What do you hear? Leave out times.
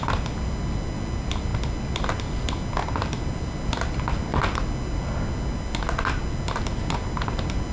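Scattered clicks of a computer mouse and keyboard.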